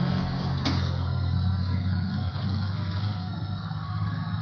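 Diesel engine running steadily with a low hum, with a single sharp click about half a second in and faint high tones near the end.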